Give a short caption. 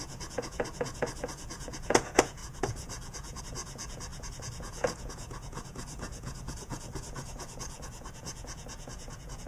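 A cloth wetted with paint thinner being scrubbed back and forth over the engravings of an aluminium AR-15 lower receiver, wiping away the excess paint.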